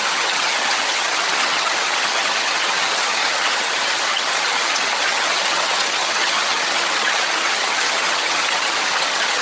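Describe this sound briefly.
Heavy rain falling steadily, a dense even hiss with scattered sharper drop impacts.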